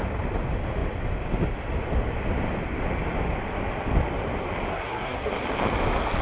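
Jeep Cherokee Trailhawk driving over packed snow as it comes up to and past the microphone: engine and tyre noise on snow, a little louder as it passes close near the end, under a steady rumble of wind on the microphone.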